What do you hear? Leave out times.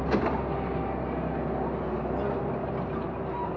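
Valmet 911.1 forest harvester working: its diesel engine runs steadily while the crane swings the felling head.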